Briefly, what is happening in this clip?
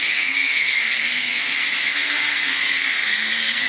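BMW E36 3 Series drifting in continuous circles: a long, unbroken tyre squeal that slowly drops in pitch, over the engine held at high revs, rising and falling with the throttle.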